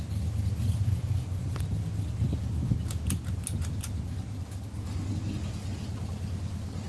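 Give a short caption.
King of Fans Explorer II five-blade ceiling fan running, a low hum with a rush of air from the blades.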